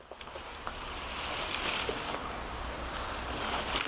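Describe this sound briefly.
Outdoor rustling and wind noise on a handheld camera's microphone, in irregular surges of hiss.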